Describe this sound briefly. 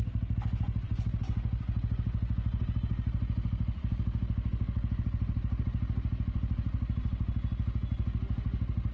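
TVS Ronin 225's single-cylinder engine idling steadily through its exhaust.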